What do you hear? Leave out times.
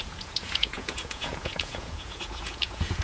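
A litter of young puppies mouthing and chewing at each other and scrabbling on soft bedding: irregular small wet clicks, licks and taps.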